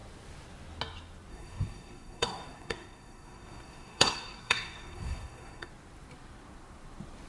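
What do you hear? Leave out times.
A metal spoon clinking against a plate while duck pieces are spooned onto it, in scattered single clinks.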